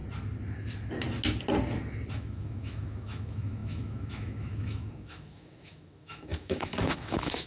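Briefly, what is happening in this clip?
A spoon scraping and knocking against a glass jar and a mixing bowl as thick cream is scooped and spooned in.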